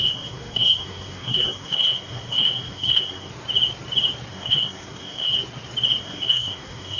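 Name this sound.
cricket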